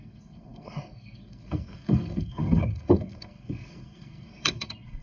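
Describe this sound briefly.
A small largemouth bass being swung aboard a plastic kayak.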